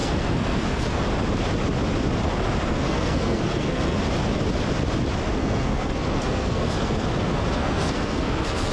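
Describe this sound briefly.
Steady road and wind noise from a Tesla Model Y Long Range on the move: a constant rush of tyres and air, heaviest in the low range, with no engine sound from the electric car.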